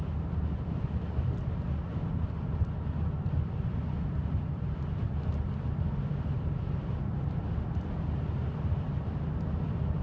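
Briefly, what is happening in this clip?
Steady low rumble of a car driving at highway speed, engine and tyre noise heard from inside the cabin.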